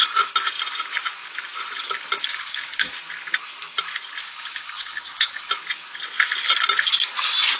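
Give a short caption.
Scattered metallic clicks and clinks as screws are backed out of a rain lamp's metal canopy with a screwdriver and the small metal parts are handled.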